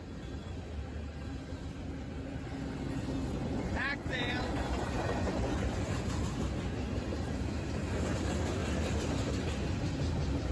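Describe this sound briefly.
Freight cars of a passing train, tank cars, covered hoppers and autoracks, rolling by at close range.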